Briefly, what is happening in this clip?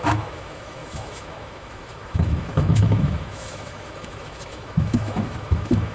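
Apples and pomegranates being set down one by one on a plastic refrigerator shelf: soft thumps with light clicks, in several clusters.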